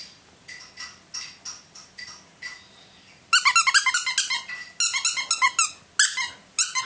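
An 8-week-old Airedale puppy whimpering in high-pitched squeaks: faint squeaks about twice a second at first, then from about halfway a loud, rapid run of squeaky whines and chirps in several bursts.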